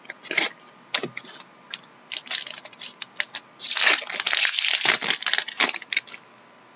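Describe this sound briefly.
Trading cards handled on a desk: scattered sharp clicks and flicks of card stock.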